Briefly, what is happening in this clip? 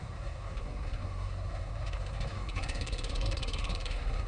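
Eicher 551 tractor's three-cylinder diesel engine running steadily at low speed, a continuous low chugging hum.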